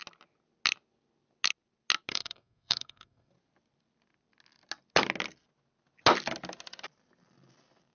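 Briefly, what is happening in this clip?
Thin plastic drinking bottle and small plastic candy box handled by hand: patches of crinkling and crackling plastic with sharp clicks and taps.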